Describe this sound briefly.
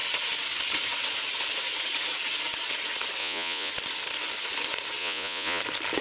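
Cauliflower florets, blanched and still wet from washing, sizzling steadily as they go into hot oil in a metal pot.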